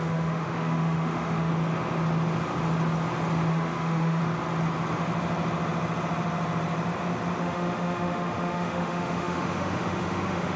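A riverboat's engine running steadily: a constant low drone over the rush of wind and water as the boat moves along.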